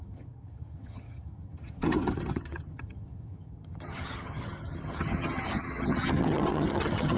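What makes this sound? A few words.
creek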